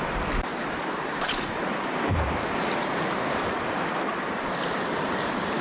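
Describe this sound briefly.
Steady rush of wind and sea waves.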